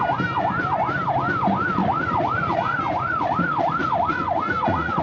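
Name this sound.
ambulance siren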